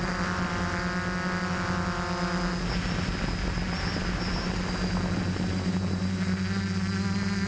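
Motors and propellers of a DJI F450 Flame Wheel quadcopter buzzing steadily in flight, heard up close from a camera on the airframe. For the first few seconds a second, higher whine rides on top. Near the end the pitch rises slightly.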